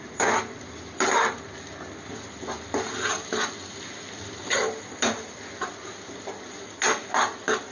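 Stainless-steel slotted spoon stirring and scraping beaten egg and tomato masala in a non-stick kadai, with irregular clinks and scrapes of metal on the pan over a steady low sizzle. The strokes come quicker near the end.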